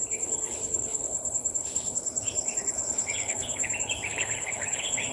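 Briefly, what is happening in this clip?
Insects trilling in one steady, high-pitched unbroken note, with a few faint bird chirps and scattered clicks.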